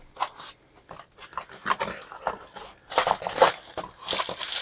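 Cardboard box being opened and handled, with scattered scrapes and taps. From about four seconds in, a plastic bag crinkles as the multimeter wrapped in it is lifted out.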